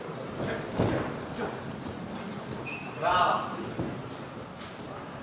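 Ringside sound of a live boxing bout: scattered knocks of gloved punches and footwork on the ring canvas, the loudest hit about half a second in, and a man's loud shout from the corner or crowd about halfway through, over the murmur of the hall.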